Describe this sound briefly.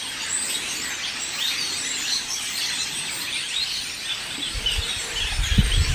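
Many small birds chirping and singing together in a steady chorus.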